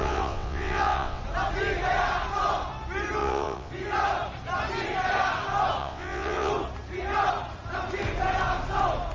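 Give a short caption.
Large crowd of marchers shouting and chanting slogans, many voices in repeated phrases, over a steady low rumble.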